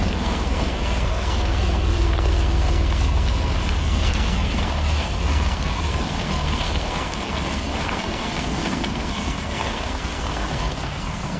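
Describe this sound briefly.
Wind buffeting a handlebar-mounted action camera's microphone as a mountain bike rolls down a dirt trail, with tyre noise on the dirt and a few short knocks as the bike goes over bumps.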